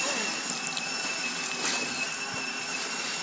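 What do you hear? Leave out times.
Battery-powered ride-on toy Mercedes with its electric motor and gearbox whining steadily as it drives along, with a few faint clicks.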